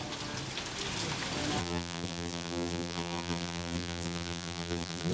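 Rain falling during a thunderstorm, with fine drop clicks throughout. A low rumble of thunder builds from about one and a half seconds in, growing gradually louder.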